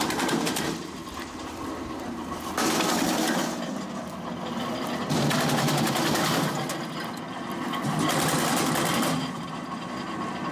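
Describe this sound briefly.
Tractor-mounted, PTO-driven Remet R150 wood chopper running steadily, chopping seasoned spruce branches.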